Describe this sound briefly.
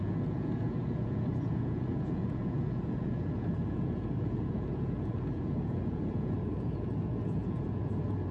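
Jet airliner engines running steadily at taxi power, heard inside the passenger cabin: a constant rumble with a faint steady whine as the plane taxis on the ground.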